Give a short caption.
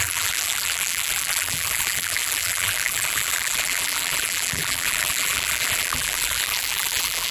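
Marinated beef chunks sizzling in hot oil in a frying pan: a steady frying hiss, with a few soft knocks as more pieces go into the pan.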